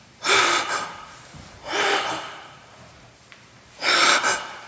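A man breathing hard close to the microphone: three loud breaths, about one and a half to two seconds apart.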